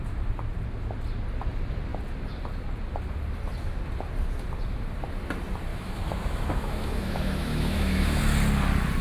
Andong St., Taipei City - Footsteps sound
Traffic Sound, Footsteps sound, Walking in the streets